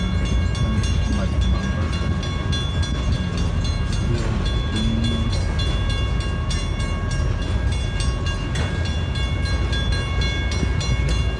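Freight train of covered hopper cars rolling past at a grade crossing, wheels clicking steadily, with a continuous high ringing from the crossing's warning signal.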